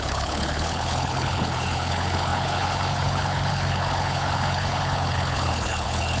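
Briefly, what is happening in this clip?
Farmall M tractor's four-cylinder gasoline engine running steadily at a low, even pitch.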